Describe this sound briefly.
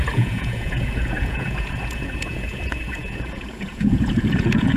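A scuba diver breathing through a regulator underwater.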